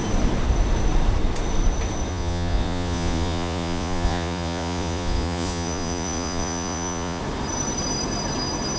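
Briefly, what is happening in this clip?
Passenger train heard from aboard, running into a station and braking.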